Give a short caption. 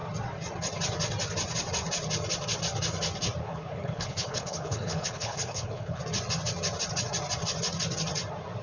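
Green papaya being grated by hand on a handheld grater.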